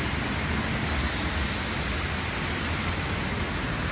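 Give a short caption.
Steady city street noise: an even rush with no distinct events, typical of traffic on a wet street.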